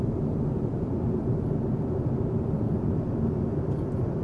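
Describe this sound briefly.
Steady engine and airflow noise inside a Boeing 787-9 airliner cabin in flight.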